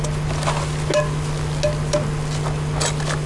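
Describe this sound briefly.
Rubbish being picked through: scattered light crackles and clicks of paper, plastic and debris being handled.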